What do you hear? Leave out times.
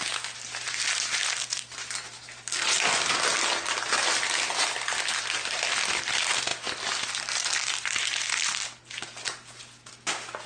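Thin phone-book pages being crumpled by hand, a dense crinkling that comes in long bursts broken by a few short pauses.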